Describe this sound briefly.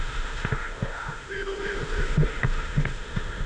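Water splashing and rushing past the hulls of a sailing catamaran under way, in irregular bursts over a low rumble.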